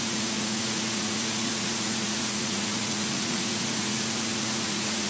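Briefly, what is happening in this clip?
Steady hiss of a light aircraft's headset intercom and radio audio feed between transmissions, with a steady low hum from the Robin DR400's engine underneath.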